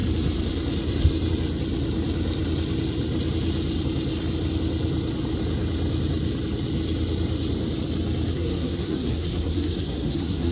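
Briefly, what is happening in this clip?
Farmtrac 685 DT tractor's diesel engine running steadily under load as it pulls a slurry tanker that is spreading slurry through its splash plate, with a steady hiss over the engine. The sound fades slightly as the rig moves away.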